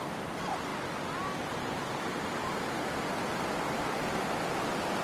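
The Cossatot River running high, its fast current rushing over rapids in a steady wash of water noise.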